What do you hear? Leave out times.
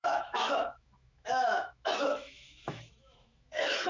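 A person coughing and clearing their throat in several short bouts, gagging after swallowing a raw egg.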